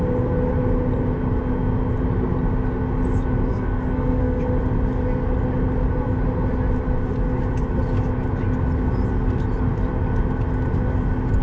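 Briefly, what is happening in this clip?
Cabin sound of a Boeing 737 MAX 8 with its CFM LEAP-1B turbofan engines running. It is a steady low rumble with a few constant humming tones held over it, and a few faint light ticks.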